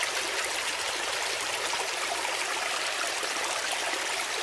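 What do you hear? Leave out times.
A steady, even hiss that does not change, with no separate sounds in it.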